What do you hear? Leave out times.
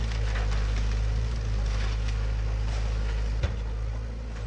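Hyundai tracked excavator's diesel engine running steadily while its bucket tears into a wood-framed house, with bursts of wood splintering and crunching.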